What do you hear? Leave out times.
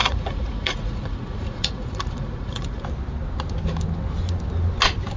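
Hands fitting a clutch release bearing on the gearbox: rubbing and scattered small clicks and taps.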